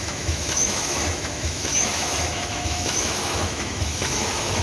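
Automatic pulses pouch packing machine running: a steady mechanical clatter with low knocks repeating a few times a second as it forms, fills and seals pouches.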